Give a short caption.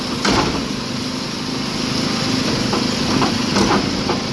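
Side-loader garbage truck's diesel engine running as it pulls up to the bins.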